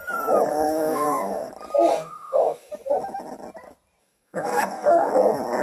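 Two-week-old coonhound cross puppies squeaking and whimpering, a string of short wavering high cries one after another. The sound cuts out completely for about half a second a little past the middle.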